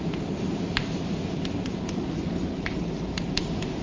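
Chalk writing on a chalkboard: faint, scattered taps and short scratches of the chalk strokes.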